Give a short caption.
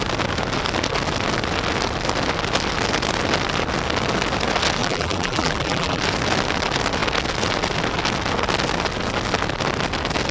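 Wind buffeting the microphone over the steady running drone of a SYM maxi-scooter's engine and tyre noise at road speed.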